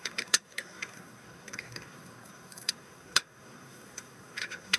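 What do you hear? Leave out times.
Scattered light clicks and clinks of small glass dropper bottles and a glass beaker being handled on a tabletop.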